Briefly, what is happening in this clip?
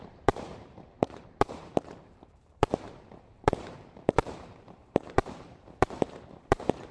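A Standard Fireworks Witchcraft single-ignition cake firing its shots one after another.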